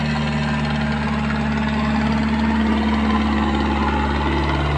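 Powertrac Euro 60 tractor's diesel engine running steadily under load as the tractor drags an implement across tilled soil.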